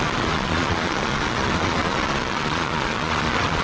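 Sea surf washing over a rock ledge: a steady rushing hiss.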